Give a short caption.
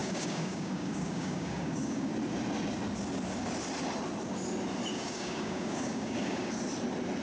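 Intermodal freight train's container cars rolling past close by: a steady rumble of steel wheels on rail, with occasional knocks at rail joints and a faint high-pitched squeal that comes and goes.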